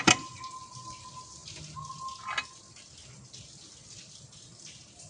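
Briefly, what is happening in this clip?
A few sharp metal clicks and knocks from hand tools and fittings as an intercooler and its hose clamps are fitted onto the engine.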